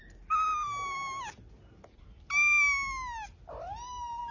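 Kitten meowing: three high, drawn-out meows about a second apart, each sagging slightly in pitch, the third one softer.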